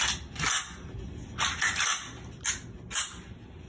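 An AR-style pistol being handled by hand: a series of about seven sharp metallic clicks and clacks from its parts and magazine.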